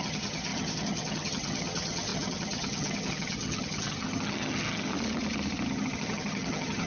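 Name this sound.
motorcycle engine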